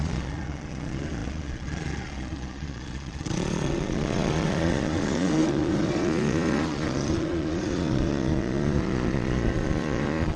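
Small pit bike engine heard from on board. It runs at an even pace at first, then about a third of the way in opens up and accelerates through the gears: the pitch climbs, drops back at two upshifts, and climbs again.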